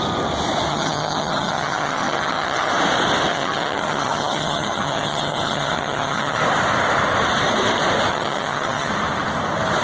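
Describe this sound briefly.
Small waves lapping and washing up on a sandy beach.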